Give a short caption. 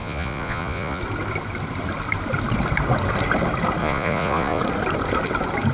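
Scuba diver breathing through a regulator.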